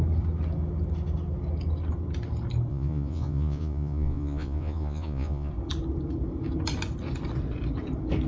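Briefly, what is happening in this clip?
A person chewing a mouthful of food close to the microphone, with many small wet mouth clicks.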